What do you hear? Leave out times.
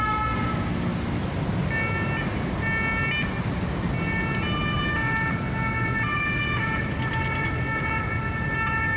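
Several French emergency-vehicle two-tone sirens sounding over one another, each stepping back and forth between two steady pitches, over the rumble of city traffic.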